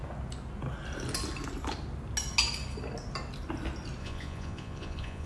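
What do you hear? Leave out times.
Metal spoons clinking against ceramic soup bowls, with sipping and chewing as hotpot broth and food are eaten.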